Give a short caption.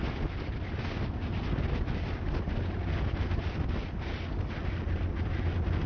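Heavy wind buffeting on a GoPro action camera's microphone as a bicycle descends a long hill at speed: a loud, steady low rumble with rushing hiss.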